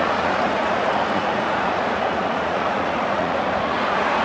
Soundscapes > Other
CRWDReac-SOCCER Millerntor Stadium Crowd Reaction Mood Waves 01 PHILIPP FEIT FCSP 29.546 Sound Of Sankt Pauli
Authentic live recording from FC St. Pauli’s Millerntor Stadium, capturing the natural ebb and flow of 29,546 fans as they react to the unfolding match.
Crowd, Football, Millerntor, Mood, Reaction, SanktPauli, Soccer, Stadium